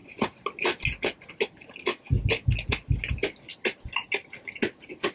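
Close-miked chewing with the mouth closed: a steady run of small wet clicks and crunches from a mouthful of crumb-coated fried Spam fries.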